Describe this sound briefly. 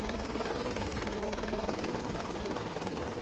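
Rescue helicopter hovering close by during a winch rescue: loud, steady rotor and engine noise with a low, fast throb from the blades.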